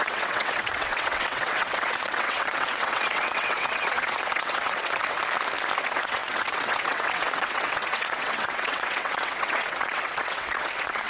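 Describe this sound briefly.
Theatre audience applauding: dense, steady clapping that keeps up at an even level throughout.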